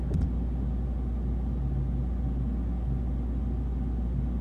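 Steady low background hum with a little hiss, even throughout, and two faint clicks near the start.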